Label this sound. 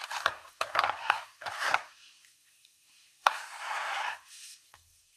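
scissors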